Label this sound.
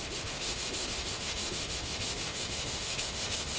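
sharpening stone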